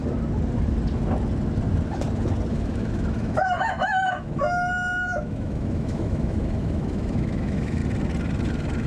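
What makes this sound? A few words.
rooster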